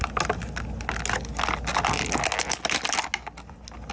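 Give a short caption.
Clear plastic blister tray crackling and clicking as an action figure is pried out of it by hand.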